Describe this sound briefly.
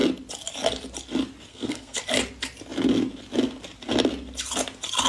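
Hard ice cubes being bitten and chewed.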